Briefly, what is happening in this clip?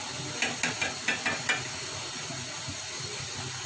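Vegetables cooking with a steady hiss in a karai over a gas flame, with a spatula scraping and clinking against the pan in short bouts as the bhaji is stirred.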